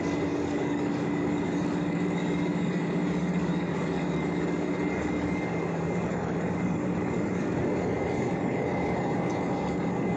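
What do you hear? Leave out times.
Diesel engine of a Shigaraki Kohgen Railway SKR401 railcar running under way, heard from inside the car.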